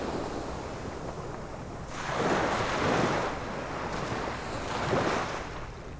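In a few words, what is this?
ocean waves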